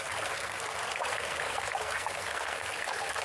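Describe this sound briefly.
Steady running water, like a flowing stream, with an even rush that sits high and has little bass.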